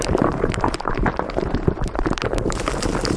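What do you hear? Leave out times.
Water bubbling, a dense crackle that swells louder and softer in waves.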